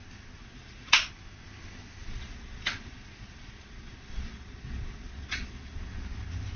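Three sharp clicks: about a second in, near three seconds and a little past five and a half seconds. The first is the loudest, and all three sit over a low steady rumble.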